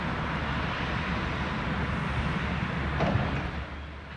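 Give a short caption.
Small birds chirping.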